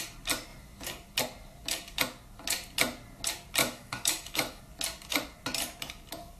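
A press pushing the cam bearing out of a Harley-Davidson Twin Cam 88 cam plate: a run of sharp metallic clicks, about four a second, that stops near the end.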